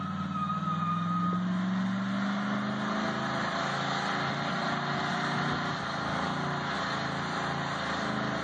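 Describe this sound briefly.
The 1952 Plymouth Cranbrook's engine is held at high revs in a burnout, rear tyres spinning and squealing on the pavement.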